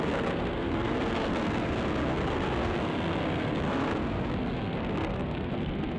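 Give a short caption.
Electric motor and propeller of an AXN radio-controlled foam plane whining at a steady pitch, with heavy wind rush on the onboard camera's microphone.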